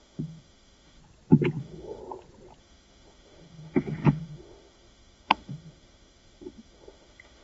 Asker, Norway, contact mic on pole base